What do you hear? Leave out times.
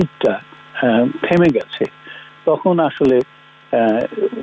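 A man's speech coming over a narrow-band remote video link, with a steady electrical hum running underneath it.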